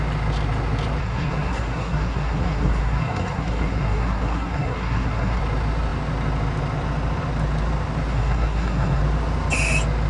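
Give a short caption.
Landini Blizzard 65 tractor's diesel engine running steadily, heard from inside the cab while the tractor is manoeuvred to hitch a roller.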